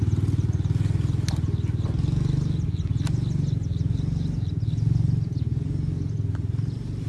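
A small engine running steadily nearby, a fast, even low putter. Faint high chirps sound above it.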